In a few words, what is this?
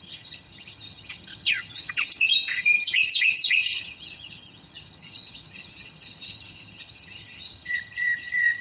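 bird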